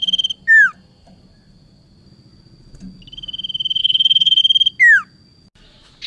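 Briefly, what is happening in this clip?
Common iora (sirtu) singing. It gives two long whistles that swell in loudness, each ending in a sharp falling note.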